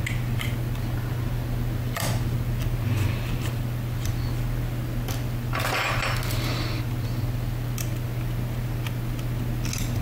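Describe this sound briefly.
Sparse faint clicks and taps of fingers handling the internals and connectors of an opened iPhone 8 Plus.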